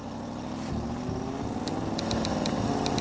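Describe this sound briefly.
Turbocharged diesel engine of a Scania drag-racing truck held at high revs, its pitch rising and dipping, during a tyre-smoking burnout.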